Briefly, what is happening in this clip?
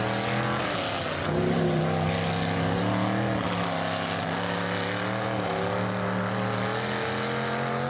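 A lifted pickup mud truck's engine is revving hard as it churns through a mud pit on big mud tires. The pitch rises and falls over and over.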